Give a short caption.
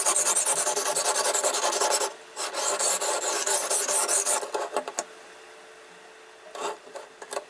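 Steel knife blade rubbing back and forth on a sharpening stone in a fixed-angle sharpener.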